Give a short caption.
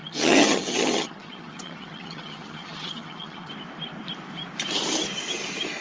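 Pasta noodles being slurped in short noisy bursts.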